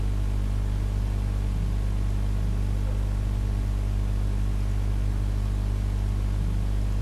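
Steady low electrical hum with an even hiss over it: the recording's background noise, with no other sound.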